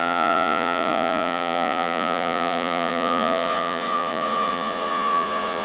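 Keio 7000 series electric train heard from inside a passenger car: the traction motors whine in several tones over the running rumble, all falling slowly and evenly in pitch as the train slows.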